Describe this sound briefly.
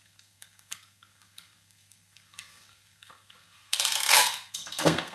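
Clear sticky tape pulled off a desk tape dispenser.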